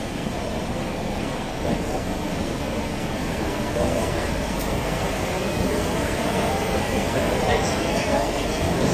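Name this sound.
subway train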